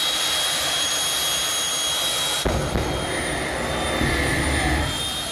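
Pratt & Whitney turbine engines of two jet drag cars whining steadily at the start line. About two and a half seconds in, the afterburners light with a sudden deep rumble that covers the whine for about two and a half seconds; then the whine returns.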